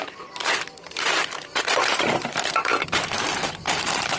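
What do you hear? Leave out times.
Clear plastic bags of LEGO Duplo pieces crinkling as they are handled and rummaged through, in a run of short rustles.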